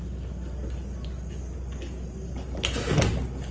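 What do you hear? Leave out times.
Steel spoon and fork clinking and scraping on a ceramic plate while eating noodles: irregular sharp clinks.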